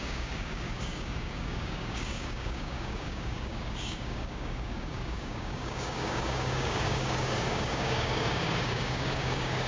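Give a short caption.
Steady low hum of idling truck and boat engines.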